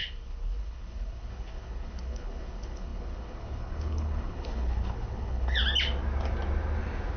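A pet cockatiel gives two short chirping calls, one near the start and another about five and a half seconds in. Faint computer keyboard clicks come in between.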